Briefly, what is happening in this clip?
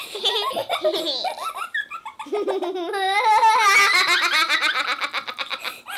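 A young child laughing hard.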